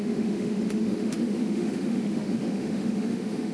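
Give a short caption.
Airliner cabin noise as the plane rolls down the runway after landing: a steady engine and rolling hum heard from inside the cabin, growing gradually quieter as the aircraft slows, with a few faint clicks.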